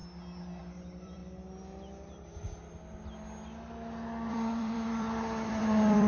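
Propeller hum of a large electric aerobatic RC plane, an Extreme Flight 104" Laser EXP V2 turning a 28x13 Falcon prop on a StinGR electric motor, with no engine note, only the steady buzz of the blades. It swells as the plane comes in low, is loudest about six seconds in, then drops in pitch as it passes.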